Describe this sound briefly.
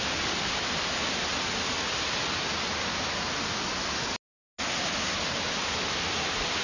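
Waterfall pouring over rocks into a churning pool: a steady, loud rush of water.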